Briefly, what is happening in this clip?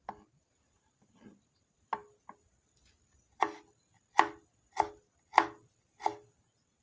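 Kitchen knife chopping ginger on a wooden chopping board.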